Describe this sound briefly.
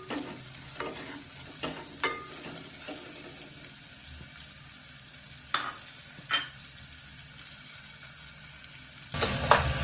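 Chopped onions sizzling as they fry in oil in a metal saucepan.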